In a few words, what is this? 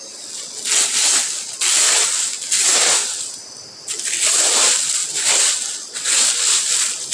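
leaves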